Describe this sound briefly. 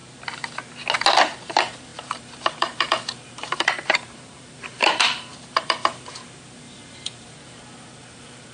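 Plastic parts of a Braun Citromatic citrus juicer clicking and clattering as they are handled and fitted together.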